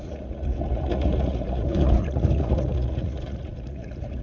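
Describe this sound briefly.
Muffled underwater rumble and water noise picked up by a camera at a shark cage, with a few sharp knocks.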